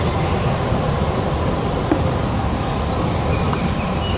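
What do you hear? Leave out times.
Outdoor ambience: a steady low background rumble with scattered short, high chirps of distant birds and a few faint sharp clicks.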